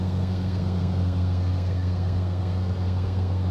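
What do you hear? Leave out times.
Kubota DC-70G rice combine harvester running under load as it cuts and threshes rice, a loud, steady low engine hum.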